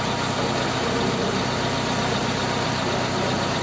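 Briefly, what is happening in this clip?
A car engine idling steadily, with a faint steady high tone running alongside it.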